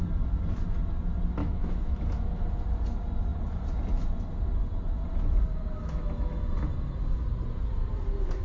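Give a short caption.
Ride noise inside an Optare MetroDecker EV electric double-decker bus moving through traffic: a steady low rumble.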